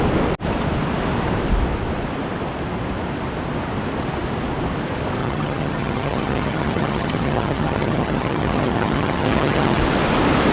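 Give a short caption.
Whitewater rapids rushing, a steady loud wash of churning river water.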